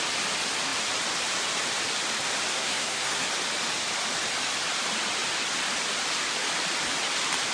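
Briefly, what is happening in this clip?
Small mountain-creek waterfalls, water cascading over rock ledges with a steady rush.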